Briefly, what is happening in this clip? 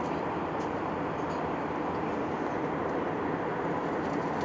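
Steady cabin noise of an Airbus A319 in flight, heard from a window seat: jet engine and airflow noise holding an even level.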